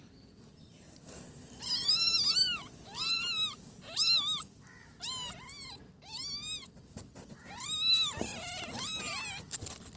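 Newborn kittens mewing: a string of about eight high-pitched, arching cries between one and a half and nine and a half seconds in.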